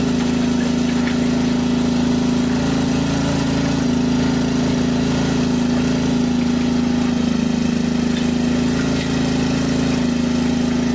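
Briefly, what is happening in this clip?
Small engine-driven water pump running steadily at a constant speed, drawing water through its suction hose: an even, unchanging engine hum.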